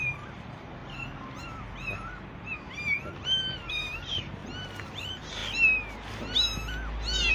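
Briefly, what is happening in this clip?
A litter of very young kittens abandoned by their mother mewing over and over.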